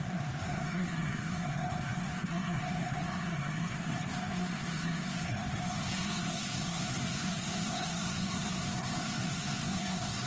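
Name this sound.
wood lathe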